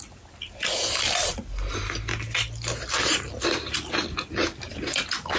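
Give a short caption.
Close-up eating sounds of people eating rice and curry by hand: chewing.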